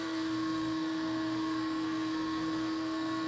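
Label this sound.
sanding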